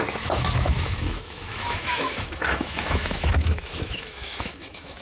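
Camera handling noise: cloth rubbing and bumping against the microphone, with a few scattered knocks, the loudest a little past halfway.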